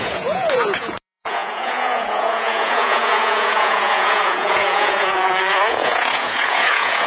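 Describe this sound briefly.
Rally car crashing.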